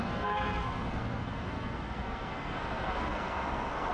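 Road traffic: a steady hum of cars driving past, with a brief horn toot about half a second in.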